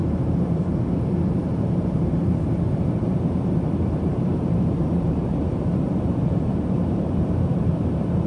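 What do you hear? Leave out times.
Steady cabin noise inside a Boeing 737-900ER in flight: a low, even rush of airflow and CFM56-7B engine noise, heard from a seat over the right wing.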